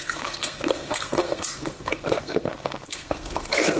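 Close-miked eating sounds: biting and chewing a sauce-glazed chicken drumstick, in quick irregular clicks and smacks, with a louder bite near the end.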